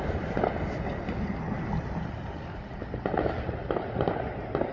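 Fireworks going off, a handful of scattered sharp bangs and pops, most of them in the second half, over a steady low background noise.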